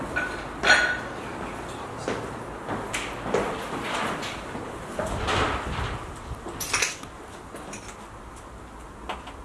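Footsteps over broken glass and rubble, with scattered clinks, crunches and knocks; the sharpest clink comes about a second in.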